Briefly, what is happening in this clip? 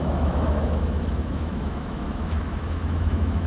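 Sanding block rubbed by hand over wet car-door paint, over a steady low rumble.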